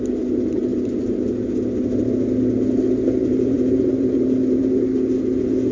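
Car driving on a paved road, heard from inside the cabin: a steady engine hum with a constant drone over road noise.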